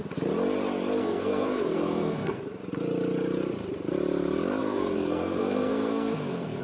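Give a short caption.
Yamaha WR250R single-cylinder four-stroke dual-sport motorcycle engine being ridden off-road, revving up and easing off again and again as the throttle is worked.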